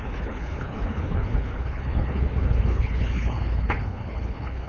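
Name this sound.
traffic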